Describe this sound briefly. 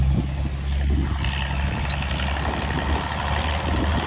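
A vehicle's engine running with a steady low hum.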